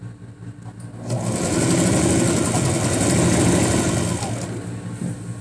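Singer electric sewing machine stitching a satin ribbon onto a fabric hem. It starts about one and a half seconds in, runs steadily for about three seconds, then eases down near the end.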